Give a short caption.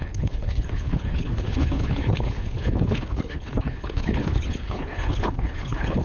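Mountain bike descending a rough trail at speed: wind buffeting the microphone, with the bike clattering and rattling over rocks and roots in quick, irregular knocks.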